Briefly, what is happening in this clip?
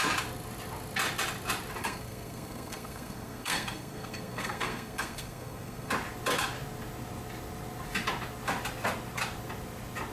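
Light clicks and knocks at irregular intervals, some in quick pairs or triples, from hands working at the back of a plasma TV. A faint steady hum runs underneath.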